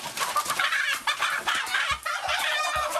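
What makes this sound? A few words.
rooster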